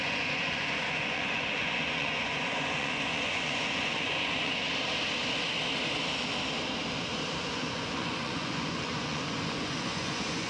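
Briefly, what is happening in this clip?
Twin jet engines of an Airbus A319 airliner running with a steady roar and whine.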